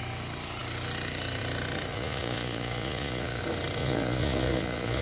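Gast electric vacuum pump running steadily, a constant mechanical hum: the pump is working and pulling vacuum for the core drill's vacuum base.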